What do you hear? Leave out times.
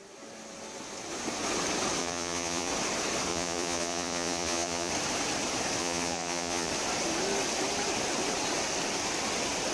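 Shallow river rushing over rocks.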